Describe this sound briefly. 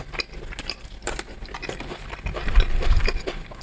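Close-miked eating: chewing and mouth sounds of sausage and buckwheat, with a metal fork and spoon clinking and scraping on ceramic plates in many short clicks.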